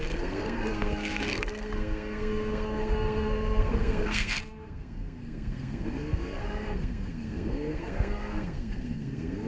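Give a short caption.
Jet ski engine running hard, its pitch rising and falling again and again as the throttle is worked through turns, with sudden bursts of splashing spray.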